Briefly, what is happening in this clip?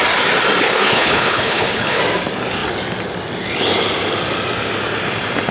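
HobbyKing Rattler 1/8-scale 4WD buggy running on a 2S LiPo.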